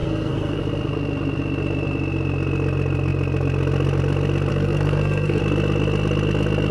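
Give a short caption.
A steady engine drone with a high whine.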